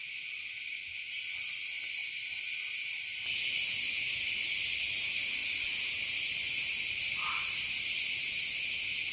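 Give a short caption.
A steady, dense, high-pitched chorus of forest insects, such as cicadas or crickets.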